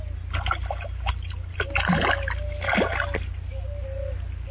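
A hooked fish thrashing and splashing at the water's surface as it is played in on a fishing rod: a run of irregular splashes, the loudest about two and three seconds in.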